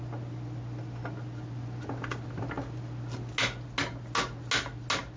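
Light handling clicks of transmission parts, then, from about three and a half seconds in, a quick run of about seven sharp hammer taps, two or three a second, on a steel shaft being driven into a Borg-Warner T90 transmission's cast-iron case. A steady low hum runs underneath.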